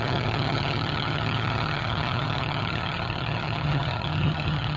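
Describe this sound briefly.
Ford 4000 tractor engine running steadily under load as it pulls a disc ridger through tilled soil.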